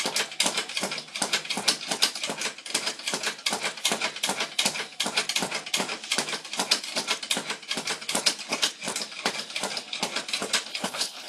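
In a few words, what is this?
speed bag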